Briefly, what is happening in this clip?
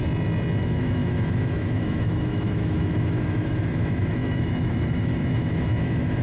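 Jet airliner engine noise heard from inside the passenger cabin: a steady, loud drone with a low hum and a higher whine.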